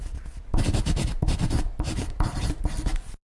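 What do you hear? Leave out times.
Pen scratching across paper in quick drawing and writing strokes.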